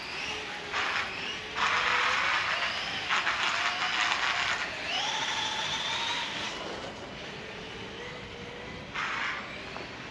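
Pro-Line Promoto-MX RC motorcycle's electric motor and geared drivetrain whining, the pitch rising and falling with the throttle. Several bursts of harsh hissing noise come and go, the longest lasting a few seconds early on and another short one near the end.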